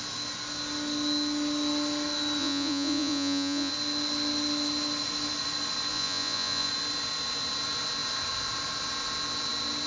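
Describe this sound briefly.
Milltronics VMD30-F CNC vertical machining center running: a constant hiss.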